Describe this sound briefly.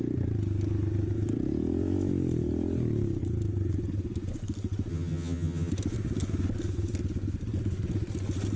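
Apollo RFZ 125cc pit bike's single-cylinder four-stroke engine running as it is ridden, revs rising and falling.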